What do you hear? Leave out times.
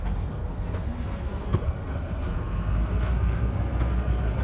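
Inside a moving double-decker bus, heard from the upper deck: a steady, loud low engine and road rumble with a few light rattles.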